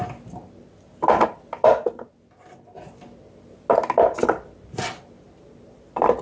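Cut potato strips dropped by the handful into the bowl of an electric fry machine, landing in several short clusters of thuds and clatters with quiet gaps between.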